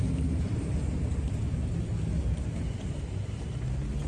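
Busy city street ambience dominated by a loud, steady low rumble, a little louder in the first second.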